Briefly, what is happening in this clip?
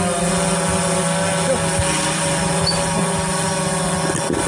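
Steady low hum of an engine running.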